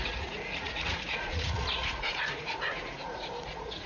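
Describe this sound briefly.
Two dogs play-fighting, a puppy and a small dog, making dog sounds amid scuffles and knocks, with caged birds calling in the background.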